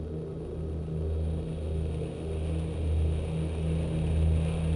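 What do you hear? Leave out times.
Low, pulsing rumble drone that slowly grows louder.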